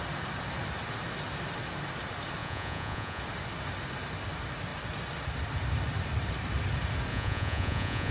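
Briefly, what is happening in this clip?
Steady static-like hiss across the whole range.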